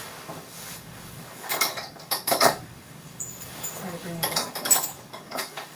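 Metal rings and hardware of a dog's collar and leash clinking as they are handled and adjusted at the dog's neck, in a few short clusters of clinks.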